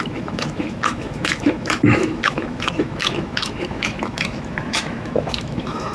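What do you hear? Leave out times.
Crisp fried snacks, pakora and papad, being bitten and chewed: irregular crunches and crackles.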